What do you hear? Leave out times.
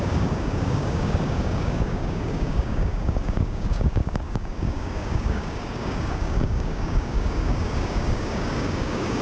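Sea waves breaking and washing over shoreline boulders, with wind buffeting the microphone.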